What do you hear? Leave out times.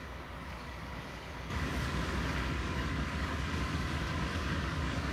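Steady low rumble of a train on the move, with a thin steady high tone and a few sharp clicks.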